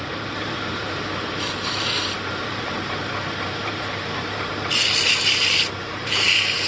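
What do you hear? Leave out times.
Wood lathe running with a steady hum while hand-held turning tools scrape a spinning yellow pine wheel blank in many short passes.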